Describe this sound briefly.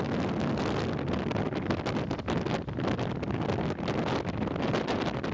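Gale-force storm wind buffeting the microphone in gusts, over the continuous rush of heavy surf breaking on the shore.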